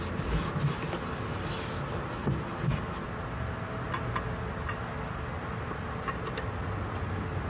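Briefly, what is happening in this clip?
Household cleaning: a mirror being wiped.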